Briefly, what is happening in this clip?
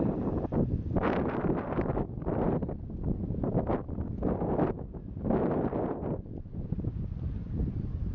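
Wind buffeting the microphone of a camera carried on a moving bicycle, a loud, gusty rumble that surges and eases over and over.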